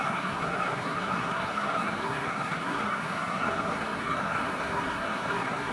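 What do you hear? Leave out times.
A log barge's engine running steadily as the barge backs away from shore.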